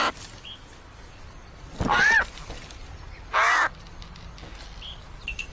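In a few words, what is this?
bird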